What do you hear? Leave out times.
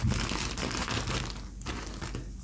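Dry glam soap being cut and crushed, giving dense crunching and crackling with short pauses between cuts.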